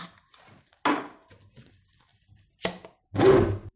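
A butane deodorant aerosol sprayed in two short hissing bursts into an empty plastic bottle, charging it with a butane-air mix. Near the end come a sharp click and then a louder, deeper burst.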